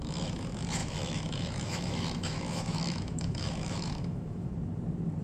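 Scratchy rubbing and handling noise lasting about four seconds, with a few faint ticks, made while the ultrasonic flaw detector's gate is being adjusted. A steady low hum runs underneath.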